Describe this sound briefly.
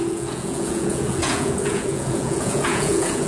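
Humphries belt manlift running: a steady mechanical hum and rumble from the moving lift, with several sharp clacks as it travels.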